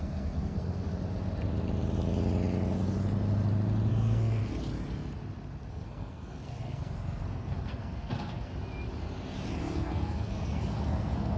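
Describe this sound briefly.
Heavy diesel engines at a roadside construction site: a Cat hydraulic excavator running while it works a gravel pile, with trucks passing on the road.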